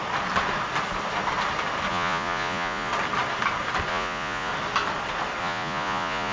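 HO-scale model passenger train running on the track: faint, irregular clicking of the wheels over the rail joints over a quiet steady whir.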